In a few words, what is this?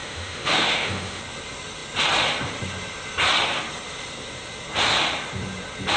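steam locomotive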